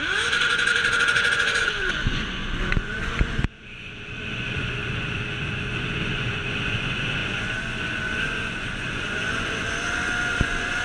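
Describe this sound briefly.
Honda CBR600 sport bike's inline-four engine held at high revs for long stretches, consistent with riding on the rev limiter, with brief drops and climbs in pitch.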